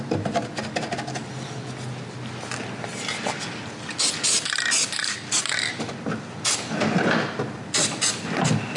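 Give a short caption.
Dry fake grass and scenic moss rustling and crackling as they are handled and pressed onto a model.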